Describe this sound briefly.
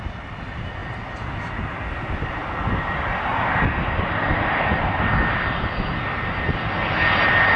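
Twin-engine Airbus A320-family jet airliner on final approach with its landing gear down, flying low overhead.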